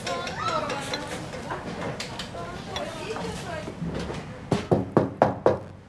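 Murmur of voices with some clinking of dishes, then about five quick, loud knocks on a door near the end.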